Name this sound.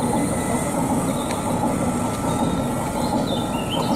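birds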